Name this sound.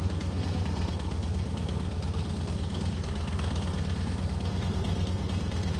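motorcycle engine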